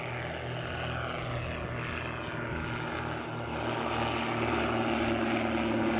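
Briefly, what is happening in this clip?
de Havilland Dragon Rapide biplane's two propeller engines droning in a low fly-past.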